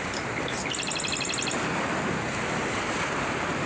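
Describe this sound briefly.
Male marsh wren singing.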